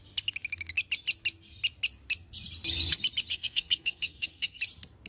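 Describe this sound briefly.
Lovebird singing 'konslet' style.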